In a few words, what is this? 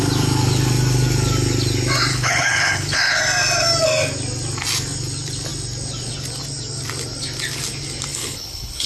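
rooster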